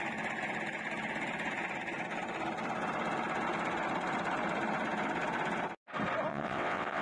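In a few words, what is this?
tractor engine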